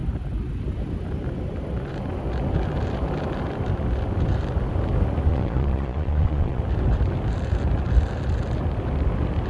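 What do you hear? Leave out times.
Wind rushing over the microphone of a camera held up through the open sunroof of a slowly moving car, over a low road rumble.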